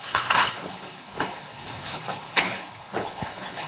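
Metal spatula scraping and knocking against a steel kadai while curd is stirred into the onion-spice paste, about four separate strokes.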